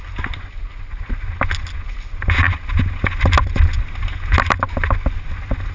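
Mountain bike ridden fast down a rough dirt forest trail: repeated sharp clatters and knocks of the bike over roots and bumps, over a low wind rumble on the microphone. It grows louder about a second in as the pace picks up.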